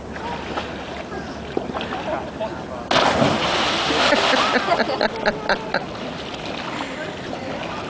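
A person jumping off a high rock and plunging into a river: one loud splash about two and a half seconds in, with spray rushing down for about a second afterwards.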